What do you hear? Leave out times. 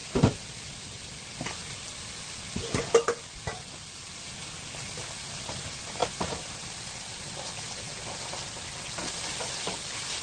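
Eggs frying in oil in a cast-iron skillet: a steady sizzle. It is broken by scattered knocks and clanks of cookware.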